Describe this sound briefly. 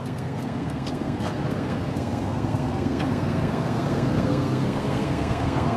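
Motor vehicle running along a road: a steady engine hum with road noise, growing gradually louder.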